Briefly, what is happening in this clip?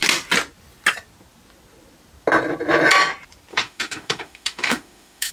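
Clear acrylic storage cases and nail-tip stands being handled: scattered sharp clicks, taps and clinks of hard plastic.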